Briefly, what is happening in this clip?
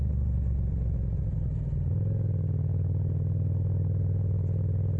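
Yamaha MT-07's parallel-twin engine and exhaust running under way at a fairly steady throttle, its pitch drifting slightly up and down.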